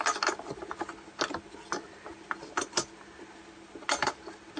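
Irregular clicks and light knocks of plastic and metal parts being handled and pushed into place at the carburettor end of a Stihl BG86 leaf blower, with a louder double click about four seconds in.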